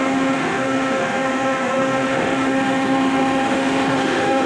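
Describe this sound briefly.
Electrical-cabinet cooling fans of a powered-up 1997 Mazak QT-20 CNC lathe running with a steady hum; the fans are working normally.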